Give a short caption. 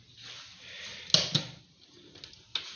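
Footsteps of a person walking.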